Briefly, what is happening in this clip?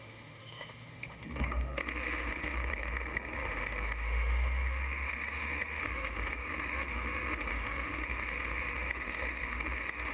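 On-board sound of an open-wheel dirt-track race car's engine.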